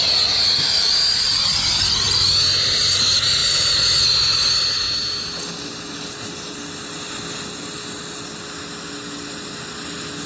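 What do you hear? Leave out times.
Air-acetylene brazing torch burning with a steady hissing roar while a copper refrigerant line joint is brazed.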